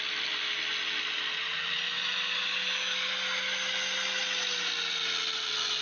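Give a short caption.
Electric angle grinder with a sanding disc running against a wooden plank, a loud steady motor whine that dips and recovers in pitch as the disc is pressed into the wood.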